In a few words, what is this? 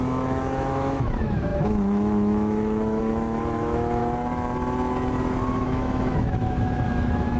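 car engine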